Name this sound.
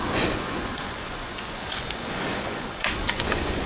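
computer mouse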